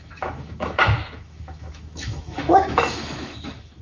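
Eating sounds at a table: short clicks and smacks of mouths and hands working on crawfish and king crab, with a short rising voiced sound a little before three seconds in.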